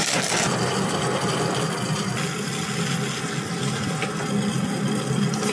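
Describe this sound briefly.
Plastic bag crinkling and rustling as dried wakame seaweed is shaken out of it into a stainless saucepan.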